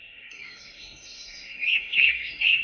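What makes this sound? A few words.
bird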